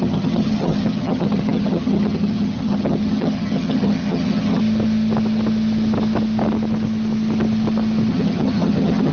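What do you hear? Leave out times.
Outboard engine of a small motorized outrigger boat running steadily under way, with wind rumbling on the microphone.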